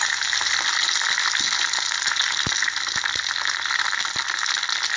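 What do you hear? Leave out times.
A hen's egg frying in hot oil with minced garlic in a wok, sizzling and crackling steadily as it is broken up and stirred, with a few sharp knocks along the way.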